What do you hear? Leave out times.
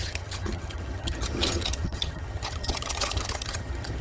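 Foil wrapper of a 2021 Panini Chronicles baseball card pack crinkling and tearing as it is ripped open by hand.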